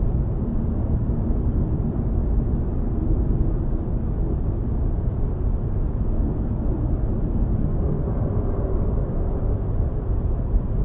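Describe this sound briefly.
A steady, deep rumbling noise with no breaks or distinct events, heaviest in the bass.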